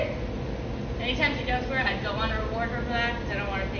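A dog yipping and whining in a run of high, wavering calls, starting about a second in and going on until near the end.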